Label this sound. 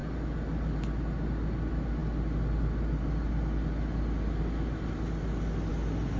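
ambient rumble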